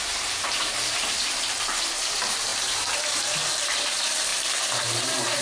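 Food sizzling steadily in hot oil in a cooking pan.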